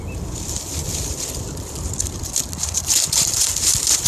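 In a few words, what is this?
rubbing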